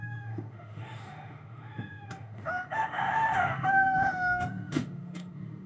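A rooster crowing in the background, its loudest, longest crow held about two and a half seconds in and dropping at the end, with a few sharp clicks around the middle.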